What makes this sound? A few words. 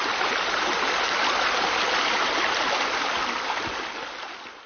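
running water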